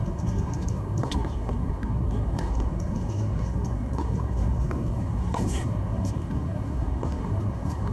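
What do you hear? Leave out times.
Tennis rally.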